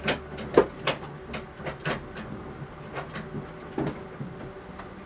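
Scattered sharp clicks inside the cockpit of a stalled BMW M3 GTR race car with its engine off, as the driver flips toggle switches on the centre console. A faint low hum stops at the loudest click, about a second in.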